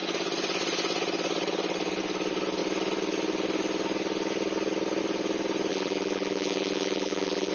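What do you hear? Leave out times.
Engine-driven homemade table saw running steadily as a mahogany timber is fed through the blade.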